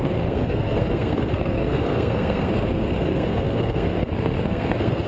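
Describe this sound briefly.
Steady, loud rush of engine, propeller and slipstream noise heard from a camera mounted outside under the belly of a Van's RV-7A light aircraft, with a faint steady high whine, through a final approach and landing on a grass strip.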